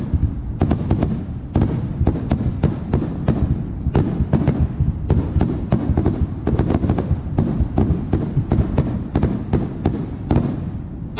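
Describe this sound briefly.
Aerial firework shells bursting in a steady barrage.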